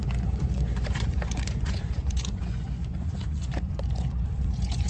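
Steady low rumble of a car heard from inside the cabin, with scattered small clicks and rustles over it.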